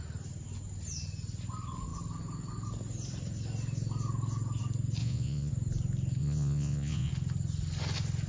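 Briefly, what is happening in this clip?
Garden ambience: birds calling.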